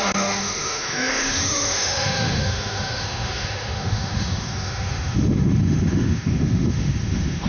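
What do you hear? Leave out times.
Electric motor and propeller of a 50-inch RC delta wing, a pitched whine that rises and falls as the throttle is worked in flight.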